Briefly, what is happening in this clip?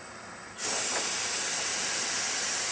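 A compressor-fed HVLP spray gun spraying water.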